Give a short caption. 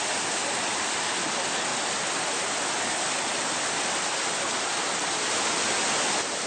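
Whitewater river rapids rushing, a loud, steady, even roar of churning water.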